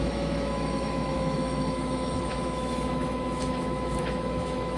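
Steady appliance hum with a thin whine that dips slightly in pitch near the start and then holds steady, and a few faint ticks.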